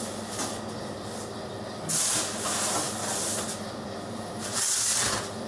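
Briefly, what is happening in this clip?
Loaves of crusty bread being taken out and handled: three short scraping, clattering handling noises over a steady low hum.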